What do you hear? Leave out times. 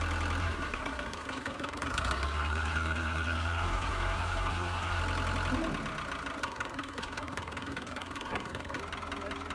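Caterpillar D3 crawler dozer's diesel engine running while it is driven up ramps onto a trailer.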